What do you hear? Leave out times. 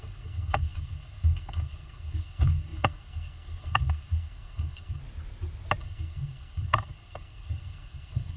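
Water slapping and lapping against a small aluminium boat's hull as it rocks in the chop: an uneven low rumble.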